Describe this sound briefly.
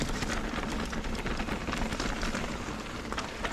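Mountain bike riding down a rooty, muddy trail: continuous rolling and rushing noise, broken by frequent short clatters and knocks as the bike goes over roots.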